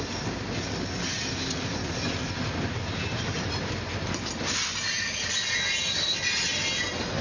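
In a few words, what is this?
freight train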